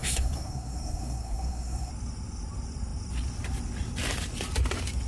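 Steady chirring of crickets in the night air. There is a sharp click near the start, a brief rustle of a plastic tissue pack being handled about four seconds in, and just after it a short thump, the loudest sound.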